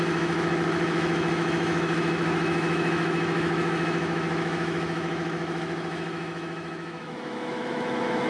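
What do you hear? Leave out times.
Vredo VT3306 self-propelled slurry applicator's diesel engine running at a steady speed.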